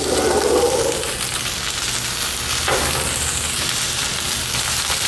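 Prosciutto-wrapped asparagus sizzling steadily on a preheated flat cast iron pan in a pizza oven, with one faint tick about three seconds in.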